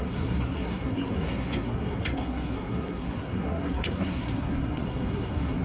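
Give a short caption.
Steady low rumble inside a vehicle cab, with a man chewing a mouthful of sandwich and a few faint clicks.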